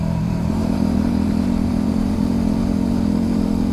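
Onboard sound of a dirt-style motorcycle's engine running while riding in traffic, a steady engine note that picks up slightly about a second in as the throttle opens, with a light rush of wind.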